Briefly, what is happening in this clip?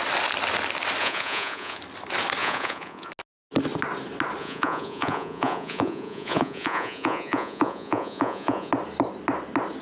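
A steady hiss like running water.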